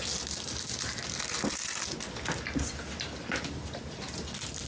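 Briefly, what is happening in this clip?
Small plastic seasoning sachets crinkling and being torn open, in a few louder rustling bursts among many small clicks. Between them come softer eating and handling noises.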